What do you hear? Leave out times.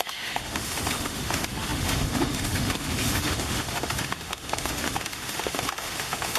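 Steady rain falling on leaves, with close eating sounds: a wooden spoon clicking against a clay bowl, slurping and chewing.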